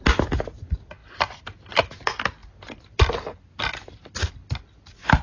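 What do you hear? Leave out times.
A metal 4K steelbook case being handled, opened and slid back into its foam-lined box: a few sharp clicks and snaps, with scraping and rubbing between them.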